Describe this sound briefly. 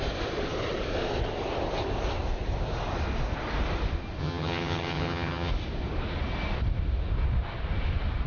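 Boeing 727's three Pratt & Whitney JT8D turbofans flying past low on approach.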